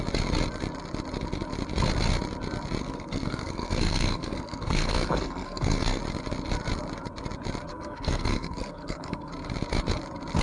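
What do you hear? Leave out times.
Wind buffeting a camera microphone on a moving bicycle, with the ride's rumble underneath. It comes in frequent, irregular gusts.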